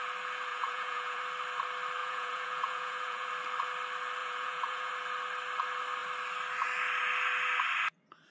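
Shortwave time-signal broadcast on 15 MHz (the NIST time station), received in AM through a small Si4732 receiver's speaker: hissing static with a tick every second over a steady tone. The tone stops about seven and a half seconds in, and the sound cuts off just after.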